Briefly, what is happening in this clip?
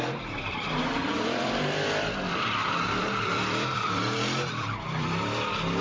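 Pickup truck engine revving hard, its pitch rising and falling over and over, with the tyres squealing as it spins donuts in a burnout.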